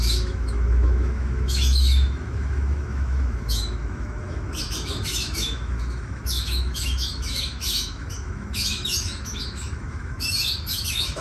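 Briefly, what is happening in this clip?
Black-winged lovebirds chirping.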